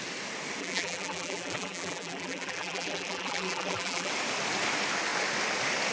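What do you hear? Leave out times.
Cold spring water rushing through a rocky channel.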